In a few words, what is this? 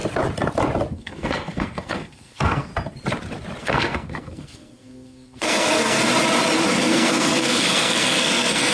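jointer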